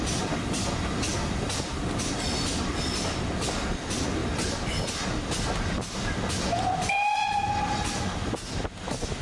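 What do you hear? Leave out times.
Steam-hauled train carriage running at speed, with a steady rhythm of wheel clicks over the rail joints and a constant rumble.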